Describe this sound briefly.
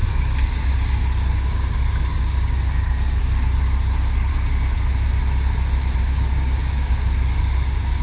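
Piper PA-18 Super Cub's piston engine and propeller drone steadily in the cockpit.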